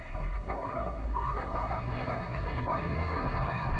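A person talking, with the car's steady low engine and road hum underneath, heard inside the car.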